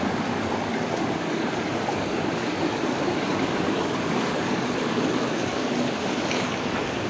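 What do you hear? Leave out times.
Shallow mountain stream running over rocks.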